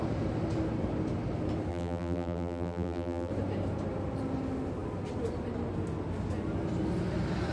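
Inside a VDL Citea CLF 120 city bus on the move: steady engine and road rumble, with occasional light rattles.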